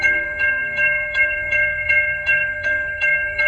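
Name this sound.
crossing bell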